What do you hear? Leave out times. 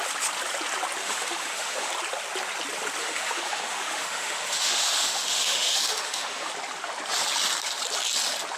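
Shallow stream running steadily over stones.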